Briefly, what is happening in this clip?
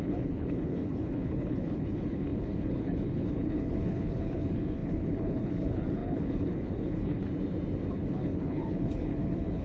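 Steady low rumble of an airliner's engines and rushing air, heard inside the passenger cabin during the final descent to landing.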